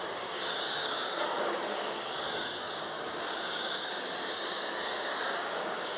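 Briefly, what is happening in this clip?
Electric radio-controlled racing cars lapping a carpet track: a high motor whine that keeps rising and falling as the cars accelerate down the straights and slow for the corners.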